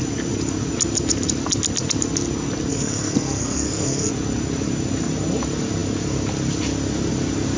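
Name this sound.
insects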